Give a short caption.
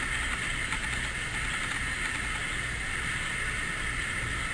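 A steady mechanical hum with hiss, even and unchanging throughout.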